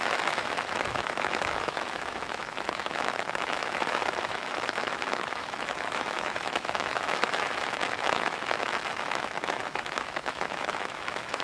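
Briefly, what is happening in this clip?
Pouring rain falling steadily, an even, dense hiss of drops.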